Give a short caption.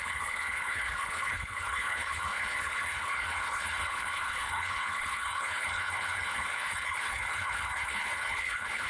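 Formula Vee race car's air-cooled Volkswagen flat-four engine running hard at racing speed, heard from on board. Its note rises and falls through gear changes and corners.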